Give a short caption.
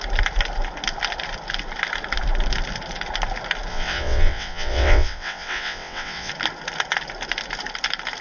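Underwater sound picked up by a submerged camera: a dense, constant crackle of fine clicks, with low rumbles swelling up a few times.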